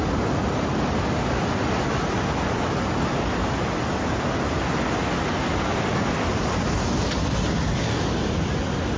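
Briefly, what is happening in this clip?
Ocean surf washing steadily against a rocky shore, with wind rumbling on the microphone.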